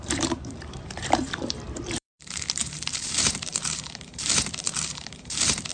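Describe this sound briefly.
Hands squishing and kneading bead-filled slime, giving wet squishes and irregular crackles and crunches.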